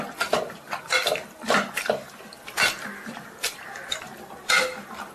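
A hand masher pounding soft cooked vegetables in an aluminium pressure cooker. It makes repeated wet squelches and knocks against the pot's base, irregular and about two a second, with a couple of louder knocks.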